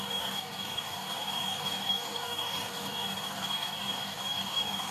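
Metalworking lathe running steadily with a constant high whine over a lower hum. It cuts off abruptly just before the end.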